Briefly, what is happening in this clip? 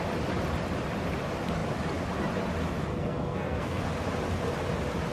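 Steady rushing of moving water in a pool.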